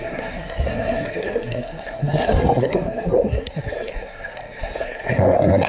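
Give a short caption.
Muffled bubbling and gurgling of pool water heard through a camera held underwater.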